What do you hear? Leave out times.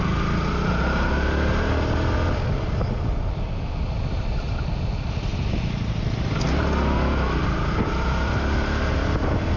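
Yamaha R15 V4's 155 cc single-cylinder engine heard from the rider's seat under heavy wind rumble on the microphone.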